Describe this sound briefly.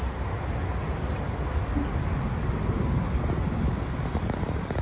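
Steady low outdoor rumble, with a few faint light clicks.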